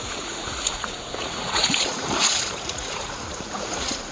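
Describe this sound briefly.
Wind rumbling on a body-worn action camera's microphone.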